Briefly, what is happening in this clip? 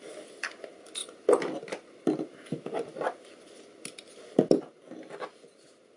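Hands handling the metal sensor housing: irregular scratching and rustling with a few sharp knocks, as a witness mark is put on the back plate and the unit is gripped.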